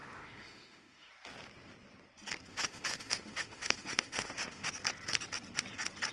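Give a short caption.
Knife scraping the scales off a freshly caught fish.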